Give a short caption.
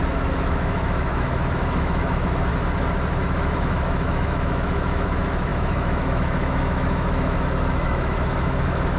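Heavy wrecker's diesel engine running steadily while its boom and winch line are worked.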